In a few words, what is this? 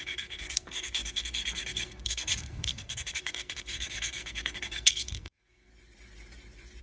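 hand sanding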